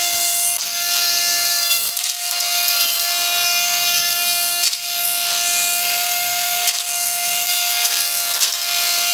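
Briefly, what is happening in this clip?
Combination jointer-thickness planer running with a steady high whine while boards are fed through the thicknesser, the cutterhead shaving them with a dense hiss. The tone wavers and dips briefly several times as boards go through.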